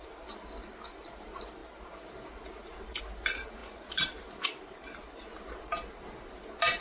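Metal fork clinking against a plate as food is gathered up: a handful of sharp clicks starting about three seconds in, the loudest near the end.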